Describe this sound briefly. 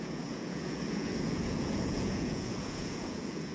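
Sea surf.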